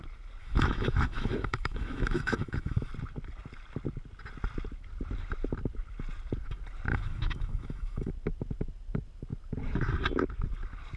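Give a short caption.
Gusty wind buffeting the microphone with water lapping and sloshing against the hull of a flats skiff, in irregular low rumbling surges.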